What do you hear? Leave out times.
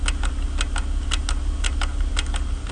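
Computer keyboard typing, keystrokes clicking in a quick, steady run. A steady low hum sits underneath.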